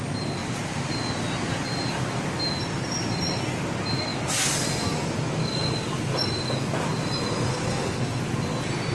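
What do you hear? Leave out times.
Steady street-market background noise dominated by a low traffic hum.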